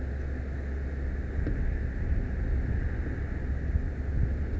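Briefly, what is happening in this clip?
Steady low rumble heard from the tip of a fire truck's raised aerial ladder as it rotates, a mix of wind on the microphone and the truck's engine running the ladder.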